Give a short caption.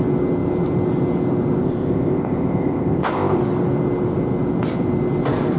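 Steady workshop hum with one held low tone, with a handful of sharp metallic clicks from wrenches being handled at the engine's gear train.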